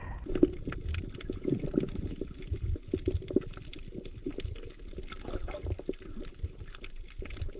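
Sea water splashing at the surface, then muffled underwater sound from about half a second in as the camera goes under: a dull low rush full of small clicks and gurgles.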